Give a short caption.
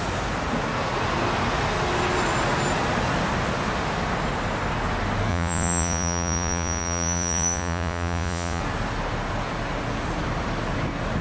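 Steady road and traffic noise heard from the open top deck of a moving tour bus.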